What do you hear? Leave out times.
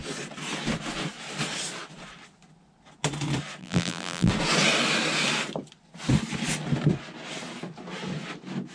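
Polystyrene foam packaging being handled and pulled apart, with plastic wrap rustling, in several bursts of scraping and crinkling.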